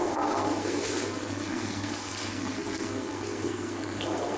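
Thick masala gravy simmering in a nonstick pan, a quiet steady bubbling, as a silicone spatula stirs through it.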